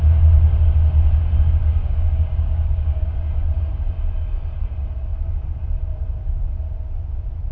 Uljaste tee, Sonda, Ida-Viru maakond, Estonia - Night train
Train passing by